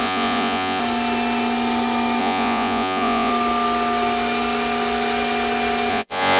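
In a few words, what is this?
mining rig fan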